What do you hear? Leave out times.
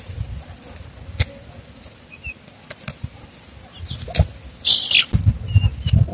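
Young chickens peeping faintly in short high chirps, with scattered sharp taps of beaks pecking at a food bowl.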